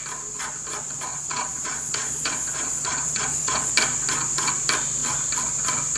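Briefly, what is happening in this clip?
Light, irregular metallic clicks and taps as an aluminium spinner is fitted and turned by hand onto a steel propeller driver, with a wooden propeller on a model glow engine. A steady high-pitched whine runs underneath.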